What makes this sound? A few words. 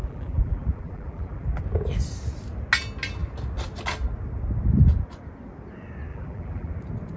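food bowl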